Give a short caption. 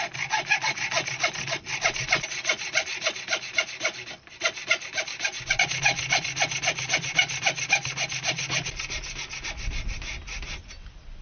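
Wooden frame saw cutting a hardwood block by hand, fast even back-and-forth strokes rasping through the wood with a few short breaks. The strokes are sawing kerfs along marked lines for a joint.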